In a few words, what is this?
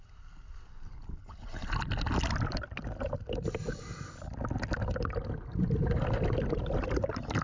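water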